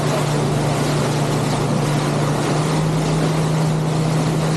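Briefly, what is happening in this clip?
A small rescue boat's outboard motor running at speed, a steady drone, with water rushing and spraying past the hull.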